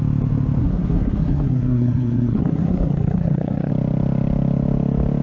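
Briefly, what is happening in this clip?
Yamaha YZF-R125's single-cylinder four-stroke engine, heard from the bike over wind and road rumble.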